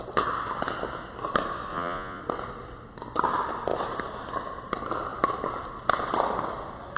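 Pickleball rally: composite paddles striking a plastic pickleball back and forth in sharp clicks about every half second, with ball bounces and shoe steps on the hard court, in a large indoor hall.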